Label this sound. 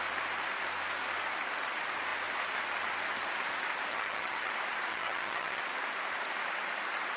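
audience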